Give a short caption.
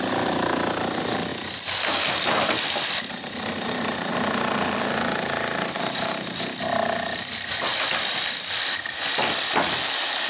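Bosch GSH 11 E electric demolition hammer chiselling into a reinforced concrete slab, its rapid hammering running continuously with a few brief pauses.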